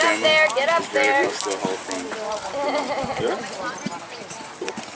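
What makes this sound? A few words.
horse hooves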